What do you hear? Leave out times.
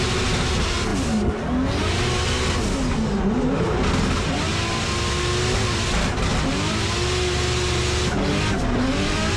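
Toyota JZX100 Mark II drift car heard from inside the cabin on a drift run: the engine revs up and falls back again and again, its pitch swinging with each throttle stab, over a steady rush of tyre and road noise as the car slides.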